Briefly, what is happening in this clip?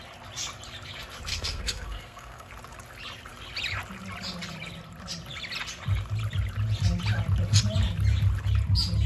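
A small flock of budgerigars chirping and chattering continuously in rapid, high calls, with water splashing and trickling as they bathe in a small running fountain.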